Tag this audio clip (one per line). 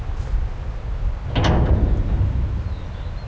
brick
fx
metal
sound
strange